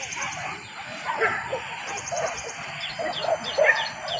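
A pack of hunting dogs yelping and baying, many short overlapping cries, loudest near the end. Birds chirp over a steady insect buzz.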